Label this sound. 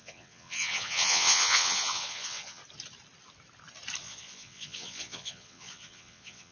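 insect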